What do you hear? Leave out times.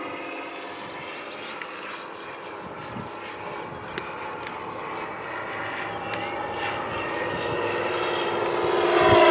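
Radio-controlled P-51 Mustang scale model flying overhead, its motor and propeller droning steadily.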